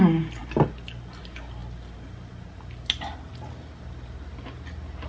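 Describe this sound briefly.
A person eating: a plastic fork clicking and scraping against a plate several times.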